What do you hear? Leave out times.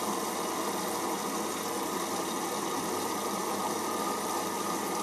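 Hoover Optima OPH714D washing machine taking in water through its inlet valve early in a pre-wash.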